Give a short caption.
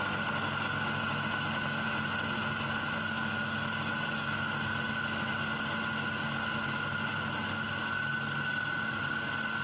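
Repaired drill press running steadily with a high whine from its motor and drive while the bit bores into a flat steel strip.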